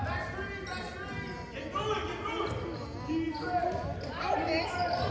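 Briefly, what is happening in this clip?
Basketball dribbling on a hardwood gym floor amid players' and spectators' voices echoing in the gym.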